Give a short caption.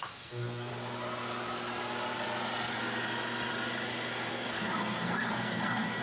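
Milling machine spindle running while an end mill takes a final finishing cut on a small metal part, over the hiss of a mist coolant spray.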